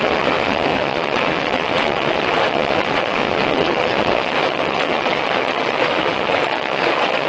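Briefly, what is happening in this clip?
Shallow stream flowing over rocks: a steady rushing and splashing of water that does not change.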